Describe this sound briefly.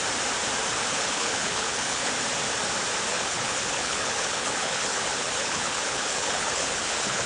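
Steady, even rush of a waterfall, unbroken throughout.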